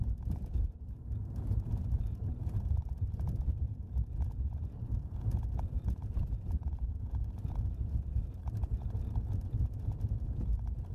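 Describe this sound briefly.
Car driving along a road: a steady low rumble of road and wind noise, with frequent small knocks and rattles.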